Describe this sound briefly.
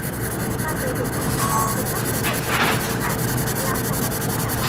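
Coloured pencil shading on paper: a faint, steady scratching.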